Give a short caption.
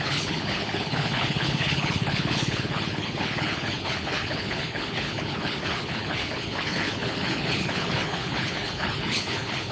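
Loaded BOXN open freight wagons rolling past on the track, a steady rumble and hiss with a few faint clicks.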